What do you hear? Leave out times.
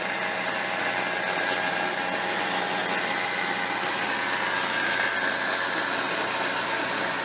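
Subaru Impreza WRX STi's 6-speed manual transmission running, heard from underneath the car: a steady mechanical din with a high whine that drifts slightly up and down. This is the abnormal transmission noise, which was traced to a bearing in the extension (rear) case.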